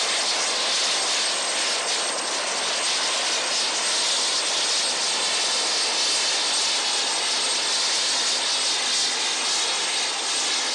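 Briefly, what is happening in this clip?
UH-1Y Venom helicopter running on the ground, its twin turboshaft engines and turning rotors making a steady, loud turbine whine.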